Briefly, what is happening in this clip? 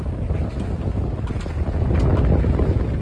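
Wind buffeting the microphone aboard a boat under way, a loud steady low rumble, with the wash of water alongside.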